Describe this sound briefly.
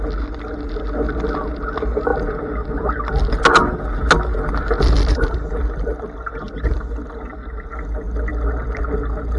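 Wind and rushing water on a Blaze sailing dinghy under way in strong gusts.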